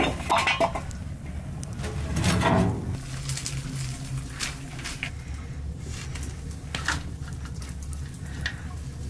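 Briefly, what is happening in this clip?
Cooking clatter.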